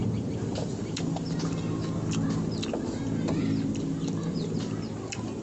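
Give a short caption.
Eating noodles by hand: scattered wet mouth smacks and chewing clicks. Birds call in the background.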